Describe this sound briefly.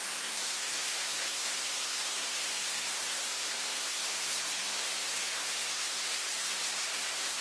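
Waterfall cascading down a rock face into a pool: a steady, loud rushing hiss, strongest in the high range, without letting up.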